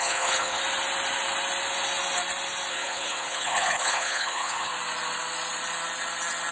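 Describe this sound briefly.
Angle grinder running at full speed with a steady whine, its disc grinding along the edge of a motorcycle front fender to trim it back.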